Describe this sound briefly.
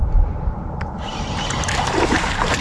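A fishing reel being cranked, giving runs of quick ratcheting clicks.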